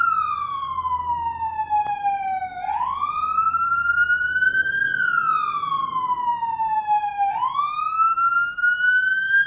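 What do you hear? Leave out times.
Police siren wailing.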